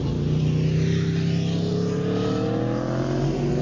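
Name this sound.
motorcycle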